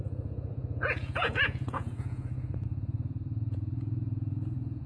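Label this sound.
dog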